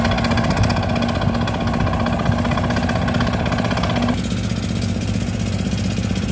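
Diesel tractor engine running steadily while tilling. About four and a half seconds in, the sound abruptly turns duller.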